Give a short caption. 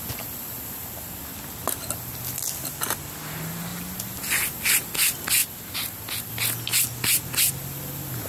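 Knife and fork clicking and scraping on a camp plate as steak is cut and eaten: a few separate clicks.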